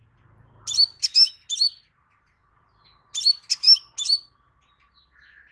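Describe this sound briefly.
Crimson sunbird calling.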